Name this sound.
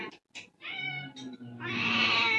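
cat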